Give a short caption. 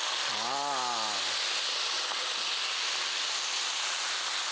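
Barbecue sauce sizzling on a hot flat steel griddle of frying meatballs.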